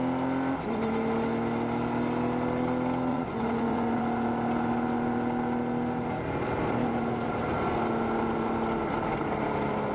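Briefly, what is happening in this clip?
Formula 3000 race car engine heard onboard at speed on track, its note rising under acceleration, falling away when braking into corners, and jumping in steps at gear changes.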